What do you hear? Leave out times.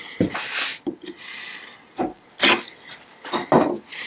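Hand work on wood at a workbench: several rubbing or scraping strokes, broken by about four sharp knocks as pieces or tools are set down.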